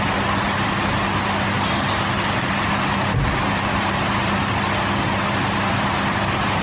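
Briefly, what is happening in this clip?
Steady low hum over an even background rumble.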